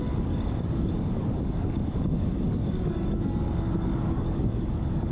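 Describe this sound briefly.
Steady road and tyre noise of a car driving at a constant speed, with some wind noise.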